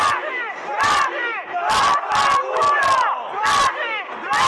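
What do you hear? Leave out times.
A crowd of protesters shouting angrily at a police line, many voices at once, with a man shouting through a megaphone.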